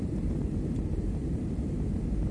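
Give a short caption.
Jet airliner cabin noise: the steady, low rumble of the engines and rushing air, heard from a window seat in flight.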